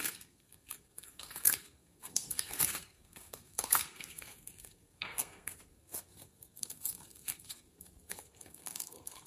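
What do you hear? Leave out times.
Slime and soft clay handled by hand: irregular sticky crackles, snaps and squelches as it is pressed, dropped into the tray and peeled out of its containers, louder in a few clusters.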